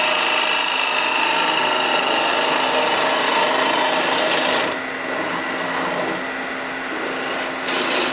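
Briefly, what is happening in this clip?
Wood lathe motor spinning up with a rising whine.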